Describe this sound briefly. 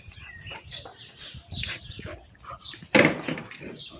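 Small songbirds chirping steadily in the background while two puppies play-fight on grass, their scuffling and low growls coming through as soft low noises.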